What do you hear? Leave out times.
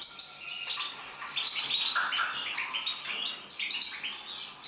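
European goldfinches chirping and twittering, with many quick, high calls overlapping almost without pause.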